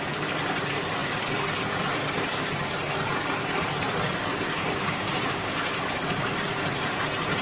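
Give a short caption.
Water running steadily from a bathtub tap into a tub of standing water, splashing as a dog is rinsed off.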